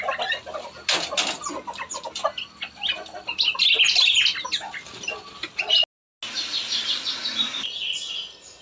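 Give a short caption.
Caged songbirds, bulbuls among them, chirping and calling.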